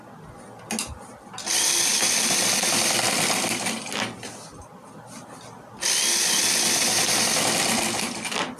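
Electric sewing machine running in two bursts of stitching, each about two and a half seconds long, as a pocket seam on trouser fabric is top-stitched. Quieter fabric handling can be heard before and between the runs.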